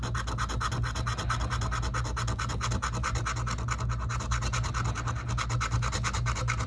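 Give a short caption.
A coin scratching the coating off a scratch-off lottery ticket.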